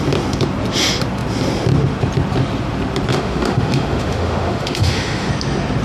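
Irregular small clicks and taps as hands handle the opened smartphone's frame and parts on a desk.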